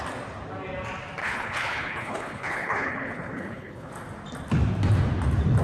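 Table tennis ball clicking off bats and the table in quick succession during a rally, with voices in the hall behind. A louder low rumble comes in near the end.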